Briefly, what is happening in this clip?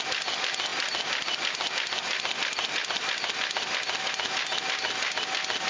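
Diploma 4z3x automatic paper folding machine running at production speed, folding and inline-gluing 8-page brochures: a steady, dense clatter of rapid clicks.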